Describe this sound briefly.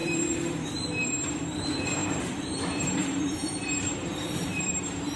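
Machinery of a balsa wood press line running with a steady hum, dotted with short high-pitched squeaks.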